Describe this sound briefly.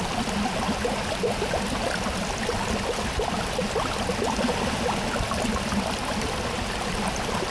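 Shallow, rocky creek below Munising Falls gurgling and babbling steadily over stones.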